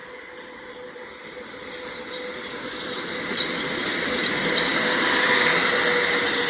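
PKP Cargo ET22 electric freight locomotive approaching and passing at speed with a long train of covered wagons: the rumble of wheels on rails with a steady hum grows louder and is loudest as the locomotive goes by near the end.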